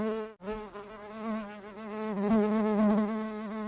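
Bee buzzing: a steady, slightly wavering buzz that cuts out briefly about half a second in, then carries on.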